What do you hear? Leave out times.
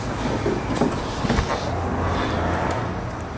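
Audi Q5's engine idling, a low steady hum, with a few sharp knocks.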